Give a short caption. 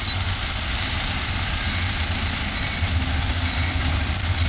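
Norfolk Southern diesel freight locomotives approaching, their low engine rumble growing steadily louder as they near.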